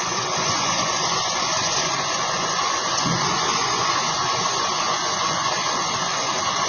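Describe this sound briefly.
Risotto of rice and cod simmering in a pan with broth, a steady bubbling hiss as the broth cooks off.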